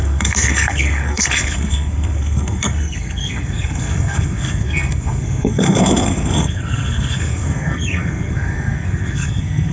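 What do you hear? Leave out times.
Metal spoon clinking and scraping against a bowl in sharp, scattered clicks as chicken pieces are stirred and yogurt is spooned in. Birds call in the background over a steady low hum.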